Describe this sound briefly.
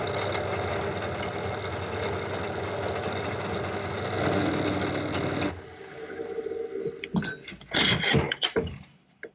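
Pillar drill running with an end mill cutting a Woodruff key slot into a metal shaft clamped in a vice: a steady motor hum with cutting noise.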